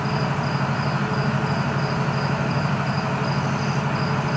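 A cricket chirping steadily, about three short high-pitched chirps a second, over a low steady hum.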